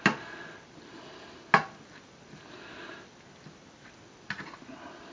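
Spatula stirring ground beef in barbecue sauce around a frying pan, with faint scraping and three sharp knocks of the spatula against the pan, the loudest about one and a half seconds in.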